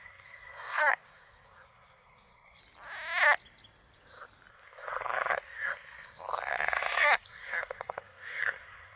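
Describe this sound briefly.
Green frogs (water frogs) calling.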